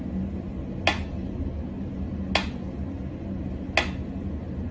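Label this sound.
metronome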